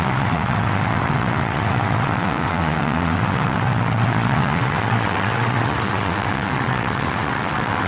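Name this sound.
traffic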